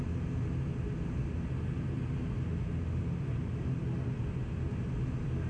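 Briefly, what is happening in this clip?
Airliner engines running at a steady pitch: a loud, even low rumble that neither rises nor falls.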